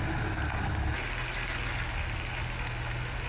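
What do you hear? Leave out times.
Underwater reef ambience heard through a submerged camera.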